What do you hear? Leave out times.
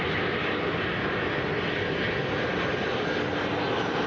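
Embraer regional jets' turbofan engines running at close range, a steady jet roar.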